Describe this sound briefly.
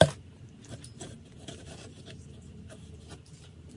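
Thin clear plastic packaging crinkling and tearing as hands pull open and handle bagged items in a cardboard box.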